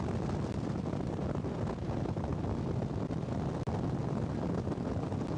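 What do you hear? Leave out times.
Steady wind noise buffeting the microphone on a ship's open deck at sea, a low, even rumble.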